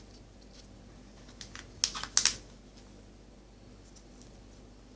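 A quick cluster of sharp plastic clicks and crackles a little under two seconds in, from a thin disposable plastic cup being handled while potting soil is spooned into it, with a few fainter ticks around it and one small click near the end.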